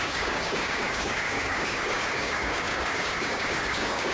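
Audience applauding: loud, dense clapping.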